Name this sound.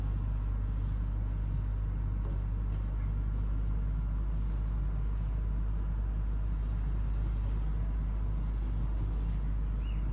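fire engine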